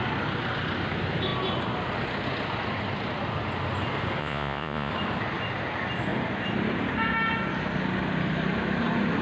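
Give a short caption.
Steady street traffic from passing motorcycles, a jeepney and cars.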